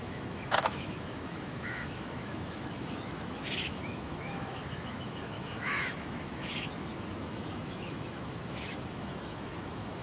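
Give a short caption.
Many birds calling, with short chirps and quick runs of four or five high notes repeated over and over.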